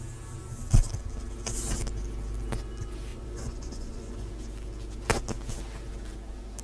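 Scattered handling noises: a few sharp clicks and knocks, one loud thump about a second in, and brief rustling, over a steady low hum.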